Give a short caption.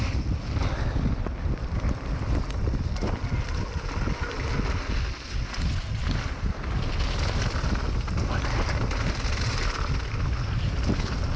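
Wind buffeting the microphone over the rumble of a mountain bike riding down a rough trail, with scattered clicks and rattles from the bike and tyres over the ground.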